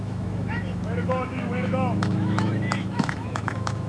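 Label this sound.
cricket bat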